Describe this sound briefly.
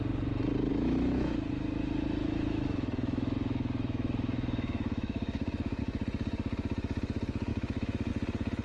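Single-cylinder four-stroke dirt bike engine running while riding, its revs rising and falling repeatedly.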